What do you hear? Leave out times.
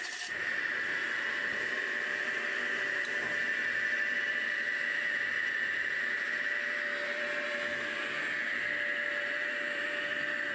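CNC mill's boring bar cutting a cylinder bore in a Lotus 910 aluminium engine block, giving a steady high-pitched squeal.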